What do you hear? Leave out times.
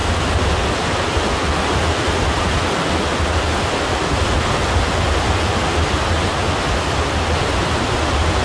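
Glacier-fed Kennicott River rushing: a loud, steady wash of water noise with a deep rumble underneath.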